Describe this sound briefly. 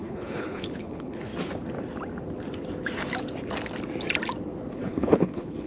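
Shallow water sloshing and splashing around a large carp being released from a wet sling.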